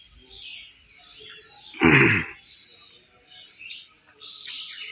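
Birds chirping in the surrounding trees, busier near the end. About two seconds in comes one short, loud, voice-like burst lasting about half a second, the loudest sound here.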